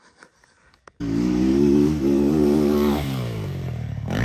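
Motocross dirt bike engine running hard on the track. It cuts in suddenly about a second in, holds fairly steady, drops in pitch around three seconds in, then revs up again near the end.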